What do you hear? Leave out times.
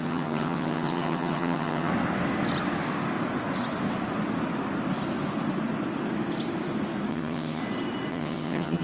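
2016 Nova Bus LFSe battery-electric city bus driving past close by: a steady rush of tyre and road noise with no engine note.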